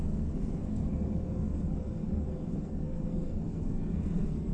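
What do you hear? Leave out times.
Steady drone of an IVECO Crossway LE bus's Cursor 9 six-cylinder diesel engine and running noise, heard from inside the cabin, with a few faint clicks.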